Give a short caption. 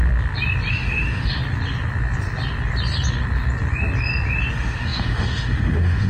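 Birdsong outdoors.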